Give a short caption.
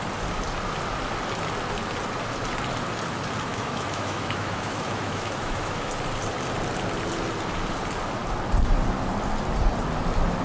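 Steady heavy monsoon rain falling on trees, grass and waterlogged ground.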